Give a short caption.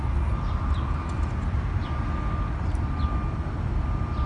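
Outdoor yard ambience: a steady low rumble with scattered short bird chirps and a faint high tone pulsing steadily.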